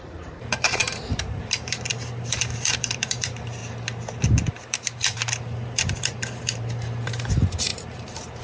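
Handling of a plastic drink tumbler and its cap: many small irregular clicks and taps, with three dull thumps, over a low steady hum.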